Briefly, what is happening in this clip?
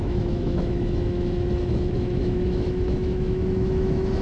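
Suzuki GSX-R1000 inline-four engine running at highway speed under load, with wind and road rush.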